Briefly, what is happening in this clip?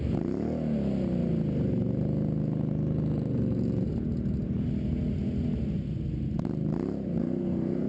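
Can-Am ATV engine working through deep muddy water.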